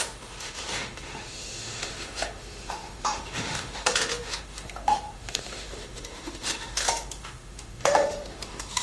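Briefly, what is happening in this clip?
Metal camping cook-kit pots and lids clinking and clanking irregularly as they are handled, fitted together and set down, a few strikes ringing briefly.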